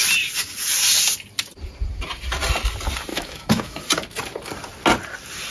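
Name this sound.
trowel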